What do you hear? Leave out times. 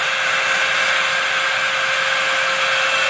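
Home-built CNC router's spindle running steadily as it mills foam, a constant whine of several held tones over a steady hiss.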